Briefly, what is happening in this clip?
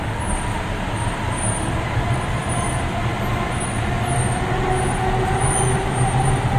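Hyderabad Metro train running along its elevated track, heard from inside the carriage: a steady low rumble and hum of wheels and traction motors.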